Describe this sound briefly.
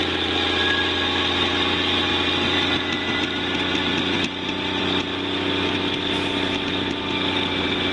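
Diesel engine of a loaded log truck running steadily as it drives a dirt forest road, its pitch drifting slightly, with a steady high hiss over it.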